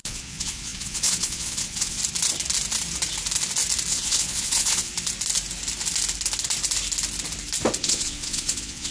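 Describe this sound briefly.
Fish sizzling and crackling on a wire grill over a charcoal brazier.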